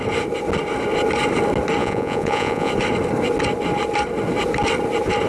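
Horse cantering across grass, heard through a helmet camera: wind rushing over the microphone, with a regular thud of the stride about every half second.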